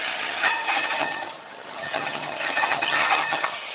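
Power drill driving a hole saw into sheet metal, the saw teeth grinding and chattering against the metal with a whining tone. It comes in two bursts about a second long, one near the start and one about three seconds in, with a quieter stretch between as the pressure eases.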